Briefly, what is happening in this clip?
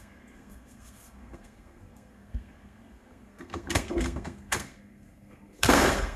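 Scattered clicks and knocks as someone moves through a small room.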